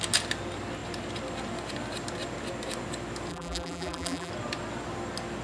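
Small metallic clicks and taps of cam holder bolts being set into the motorcycle's cylinder head and threaded in by hand. The clicks are scattered and come thickest near the start, over a steady low hum.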